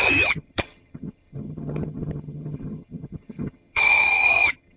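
Two loud blasts on a gundog whistle: one already sounding at the start and stopping about half a second in, the other about four seconds in, each a steady shrill note that drops in pitch as it cuts off. Low rustling noise between the blasts.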